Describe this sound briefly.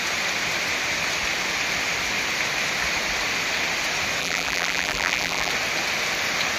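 Steady rain falling: an even hiss, with a few faint drop ticks now and then.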